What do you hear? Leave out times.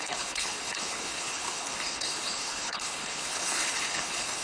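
Stream water running over rocks, a steady low rush, with a few short sharp clicks.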